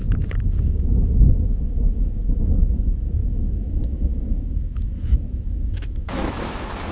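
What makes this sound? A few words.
thunder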